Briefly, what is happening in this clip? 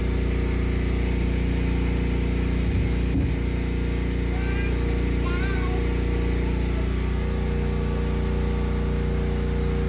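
A steady low machine hum with one unchanging pitch, and short high chirps over it now and then.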